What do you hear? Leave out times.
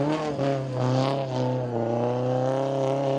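Toyota GT86 rally car's flat-four engine revving hard on a dirt stage. Its note climbs and drops again and again as the driver shifts gears and lifts off the throttle.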